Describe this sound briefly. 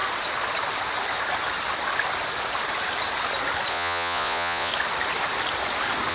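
Water running steadily through a small stream channel over stones, with short runs of rapid high chirping coming in several times.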